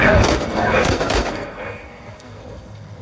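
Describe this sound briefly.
Three gunshots fired at a shark.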